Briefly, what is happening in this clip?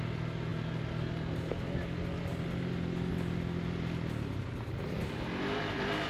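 Motorcycle engine running at fairly steady revs while riding, its pitch drifting gently up and down.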